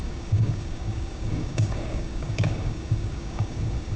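Two sharp computer clicks less than a second apart, with a few faint low knocks around them, against near silence.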